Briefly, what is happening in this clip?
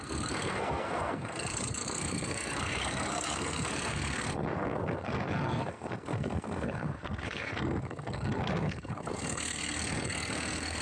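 Engine of a motorized tricycle running as it rides along a road, with wind rushing past the microphone.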